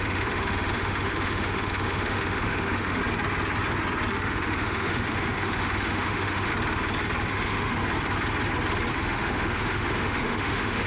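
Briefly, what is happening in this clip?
Farm tractor's diesel engine running steadily as the tractor drives along, heard close up from the driver's seat.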